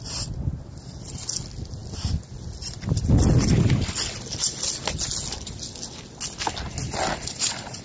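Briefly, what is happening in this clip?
Footsteps and rustling on mulch, dry leaves and grass from a person walking with a backpack sprayer, in many short irregular crunches and clicks.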